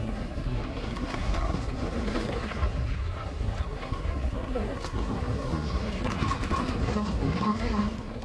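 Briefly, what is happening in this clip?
Mountain bike descending a dirt and gravel trail at speed: steady wind noise on the action-camera microphone, with tyre noise and frequent clicks and knocks from the bike rattling over bumps.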